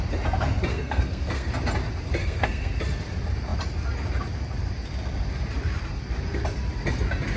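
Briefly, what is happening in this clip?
Freight train of tank cars rolling past in a steady low rumble, with the wheels clicking irregularly over rail joints.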